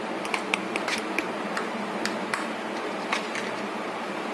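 Oil heating in a kadai over a gas burner, with irregular sharp crackles and pops over the steady hiss of the flame.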